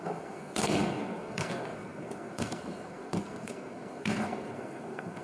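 A volleyball being struck and bouncing on a hardwood gym floor: sharp smacks that echo through the gym, the loudest about a second in, then several more at irregular spacing.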